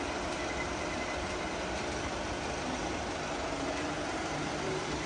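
35mm film projector and its platter system running a print, a steady mechanical running noise with no change in pace.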